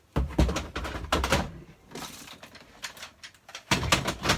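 Plastic Nerf blasters clattering and knocking against each other and the cardboard of a shipping box as they are packed in. The knocks come in quick clusters, loudest about half a second in and again near the end, with some scraping of cardboard between.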